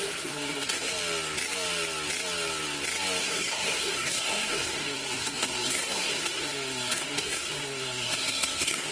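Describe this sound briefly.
Kawasaki KDX200's single-cylinder two-stroke engine running while stationary.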